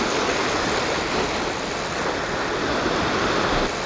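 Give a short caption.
Sea waves breaking and washing over rocks, with steady wind buffeting the microphone.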